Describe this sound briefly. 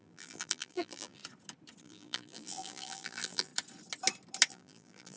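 A plastic battery-powered LED lamp being taken apart by hand on a wooden tabletop: scattered clicks, taps and small rattles of its plastic casing, a small screwdriver and its AAA batteries being handled and set down.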